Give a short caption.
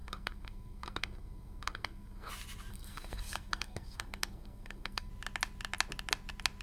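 Fingers tapping on a small black hand-held object close to the microphone.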